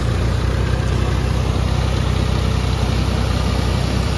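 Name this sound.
tractor engine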